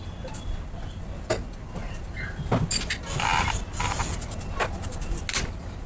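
Pink eraser rubbing on drawing paper for about a second, midway through, with a few light clicks and taps before and after it.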